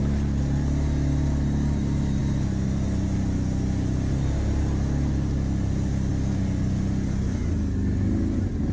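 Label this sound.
ATV engine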